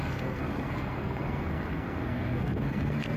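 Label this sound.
diesel locomotive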